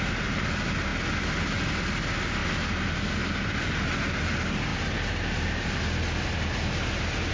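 Piper PA-28 light aircraft's piston engine and propeller running steadily at constant power, heard from inside the cockpit, with a low drone under a broad rushing hiss.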